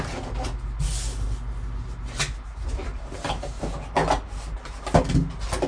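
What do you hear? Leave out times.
A cardboard trading-card box being opened and handled with gloved hands: the lid lifted and slid, cardboard rubbing and scraping, with a few sharp knocks.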